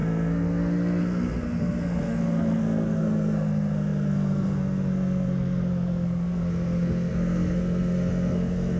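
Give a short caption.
Onboard sound of a 2017 Kawasaki Ninja 650's parallel-twin engine through an Arrow full-system exhaust, running at steady cruising throttle in fifth gear, with heavy wind rumble on the microphone.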